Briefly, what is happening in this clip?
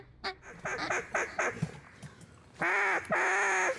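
Mallard duck calls blown by hunters.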